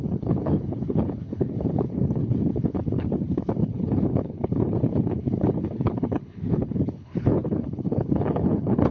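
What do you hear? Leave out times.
Wind buffeting the microphone.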